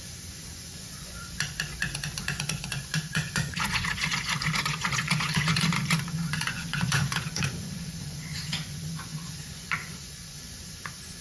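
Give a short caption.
Metal wire whisk beating yogurt in a bowl.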